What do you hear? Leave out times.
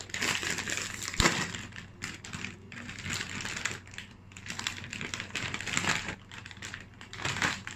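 Plastic instant-noodle packet crinkling and rustling in the hands as it is handled and opened and its sachets are taken out, in several stretches with a short lull in between. A faint steady low hum sits under the later rustling.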